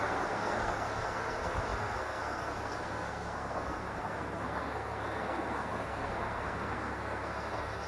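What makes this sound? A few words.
wind and water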